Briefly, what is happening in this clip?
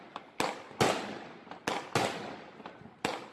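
Aerial fireworks bursting overhead.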